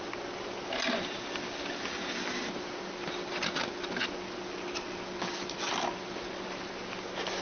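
Plastic DVD cases and discs being handled: a scattering of short clicks and rustles as a disc is pressed off and unclipped from the case's centre hub, over a faint steady hum.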